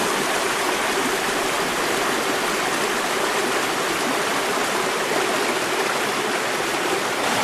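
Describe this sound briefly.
Small stream running over rocks and down little cascades: a steady rush of water.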